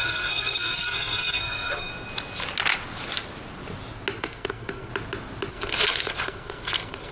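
An electric school bell rings steadily for about two seconds, then stops. After it comes a run of sharp, irregular taps and clicks on a hard floor, the loudest a little past halfway.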